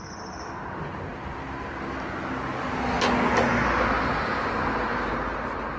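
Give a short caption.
Small birds chirping in short, quickly repeated calls. A vehicle passes.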